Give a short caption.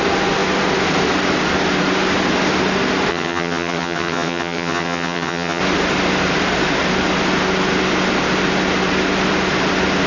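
Scania K310UD double-decker bus on the move, heard from inside the passenger saloon: its Scania DC9 diesel engine and ZF Ecomat automatic gearbox hum steadily.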